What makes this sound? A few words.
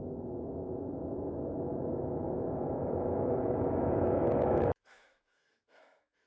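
gong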